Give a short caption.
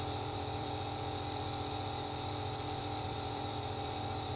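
Nebulizer (aerosol inhaler) machine running steadily: an even motor hum with a hiss of air and mist on top, unchanging throughout.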